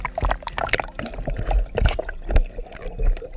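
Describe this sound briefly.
Underwater sound in a swimming pool heard through an action camera's waterproof housing: a muffled rumble and gurgling with many sharp clicks and knocks.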